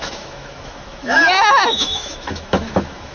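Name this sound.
shout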